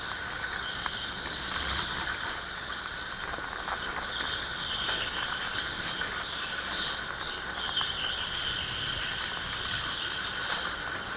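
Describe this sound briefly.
Electric go-kart motor whining at a steady high pitch that shifts a little as the kart speeds up and slows.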